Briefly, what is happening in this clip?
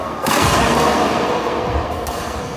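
Badminton rackets hitting a shuttlecock.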